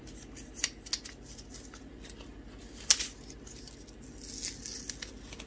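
Adhesive tape being picked at and peeled off the metal backplate of a replacement laptop keyboard: small scratchy clicks and crackles, a sharper click about three seconds in, and a brief peeling rasp a little after.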